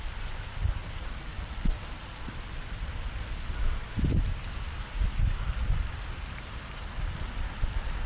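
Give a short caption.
Wind buffeting the microphone in uneven low rumbles over a steady hiss.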